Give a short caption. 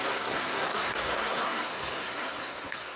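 Insects in a summer meadow.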